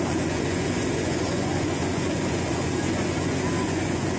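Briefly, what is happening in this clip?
Diesel passenger train standing with its engine idling: a steady drone with a low hum that does not change.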